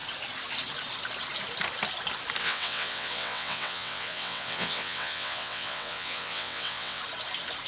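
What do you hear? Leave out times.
Water running steadily from an aquaponics system's PVC inlet pipe and splashing into the grow bed.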